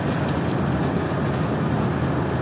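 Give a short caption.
Steady cabin noise of a moving road vehicle: a low engine hum under continuous tyre and road rumble, even throughout.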